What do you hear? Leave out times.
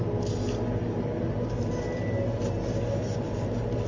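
Steady low machine hum of kitchen equipment, with scattered light rustles and taps from gloved hands handling food on a cutting board.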